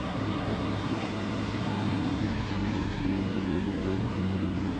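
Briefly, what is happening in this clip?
City street traffic: a steady low rumble of passing cars.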